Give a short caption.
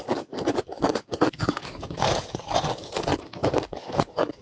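A person biting and chewing crumbly, snow-like frozen ice: a rapid, uneven run of crisp crunches and crackles that goes on without a break.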